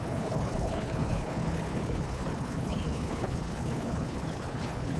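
Steady outdoor background rumble, with a couple of faint high chirps falling in pitch about one and three seconds in.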